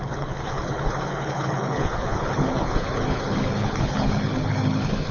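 Subliminal audio bed: a steady rushing, water-like noise that swells and ebbs over a low sustained drone of held tones, which changes notes twice.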